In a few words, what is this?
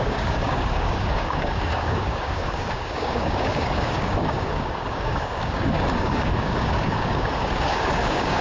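river water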